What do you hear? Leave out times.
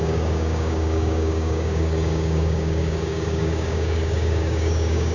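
Single-engine Piper light aircraft's piston engine and propeller running steadily at high power during the takeoff run, heard inside the cockpit, with a deep hum and a thin high whine.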